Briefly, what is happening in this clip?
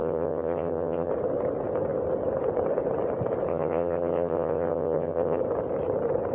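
Heavy rain falling steadily on leaves and foliage: a dense, even hiss with scattered sharper drop hits.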